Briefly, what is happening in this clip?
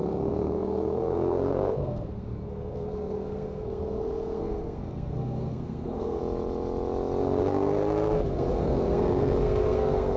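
2019 Yamaha XSR700's 689 cc parallel-twin engine pulling and revving, its note climbing and falling repeatedly, broken several times by sharp gear changes that drop the pitch.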